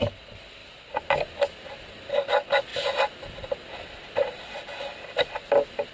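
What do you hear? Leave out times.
Short, irregular scraping strokes of a hand-held blade on a plywood edge, with a few light knocks, cleaning off a saw-cut ridge and dried glue.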